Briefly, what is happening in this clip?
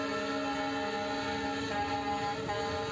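Brandt hi-rail road-rail truck hauling loaded ballast hopper cars, its engine and the rolling cars growing steadily louder as it approaches along the track.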